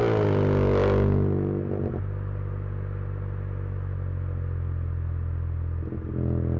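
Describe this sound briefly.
Turbocharged VW Polo TSI engine with an aftermarket exhaust and stage 2 remap, heard from the cabin under hard acceleration.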